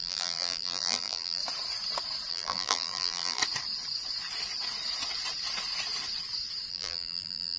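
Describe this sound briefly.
Crickets trilling at night, a steady high-pitched chirr with a fast pulse that runs on without pause.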